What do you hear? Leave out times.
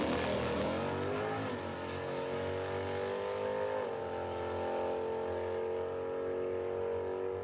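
Drag-racing car engines at full throttle on the strip.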